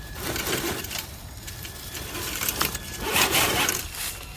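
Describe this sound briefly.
Traxxas TRX-4 RC crawler's small electric motor and geared drivetrain whirring in short runs as it crawls over rocks, with dry leaves crunching and rustling under its tyres.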